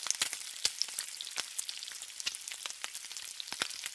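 Food sizzling on a hot flat-top griddle: a steady frying hiss with frequent sharp crackles and pops of spitting fat.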